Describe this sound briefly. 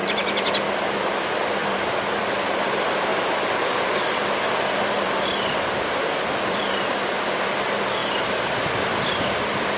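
Strong windstorm wind rushing through bare trees, a steady noisy rush.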